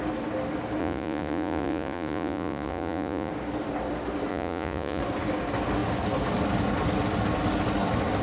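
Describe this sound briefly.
Heavy thunderstorm rain pouring on glass roof panes and windows, heard from inside as a loud, steady, dense noise with a steady hum underneath.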